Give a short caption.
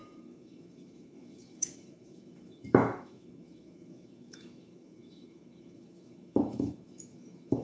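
Glass dishes, a tea glass and a spoon clinking and knocking against a large glass mixing bowl as ingredients are tipped and scraped into it.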